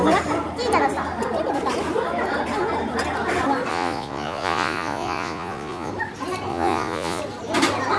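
Indistinct chatter of several people's voices in a busy restaurant, overlapping with no single clear speaker.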